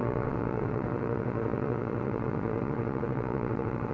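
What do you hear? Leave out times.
Steady machine hum made of several held tones that stays level throughout.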